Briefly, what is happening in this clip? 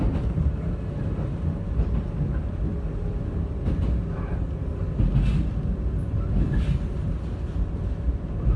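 Running noise of a JR West 123 series electric railcar heard from inside the car: a steady low rumble of wheels on rail, with a faint steady hum. A few sharp knocks come through now and then.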